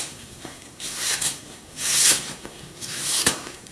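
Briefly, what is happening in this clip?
Hand-forged knife slicing thin strips off a sheet of paper held in the air, a paper-cutting sharpness test. Each stroke is a short, crisp papery cut, with the rustle of the sheet between cuts and a few sharp ticks.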